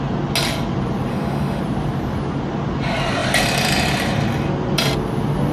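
Breath blown hard out through the mouthpiece and tube of a three-ball incentive spirometer held upside down for expiratory training: a rush of air lasting about a second a little past halfway, with two brief sharp sounds, one early and one near the end.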